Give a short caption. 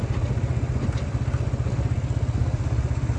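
JCB 3DX backhoe loader's diesel engine running steadily as the machine drives along a dirt track.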